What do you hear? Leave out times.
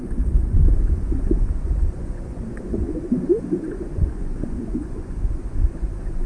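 Muffled underwater sound from a camera held under water while snorkelling: an uneven low rumble of moving water against the housing.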